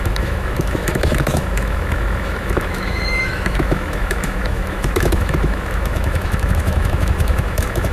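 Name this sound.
keyboard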